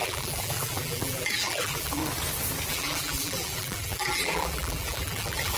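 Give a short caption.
Spatula scraping and stirring diced pork belly in a large wok, the pork sizzling as it fries.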